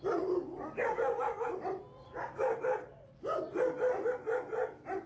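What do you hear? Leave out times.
French Bulldog vocalising excitedly: a run of about a dozen short, pitched, wavering yowls and whines, one after another with brief gaps.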